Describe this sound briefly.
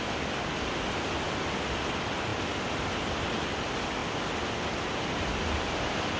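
Steady rushing of whitewater pouring over a river weir, loud and unbroken.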